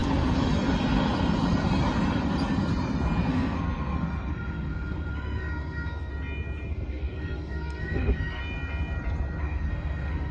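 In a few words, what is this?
freight train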